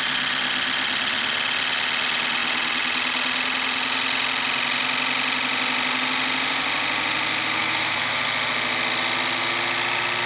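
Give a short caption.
Homemade iron-core axial flux pulse motor running, its blue rotor disc spinning past the coil stator: a steady electric hum and whine that slowly rises in pitch, over a constant hiss.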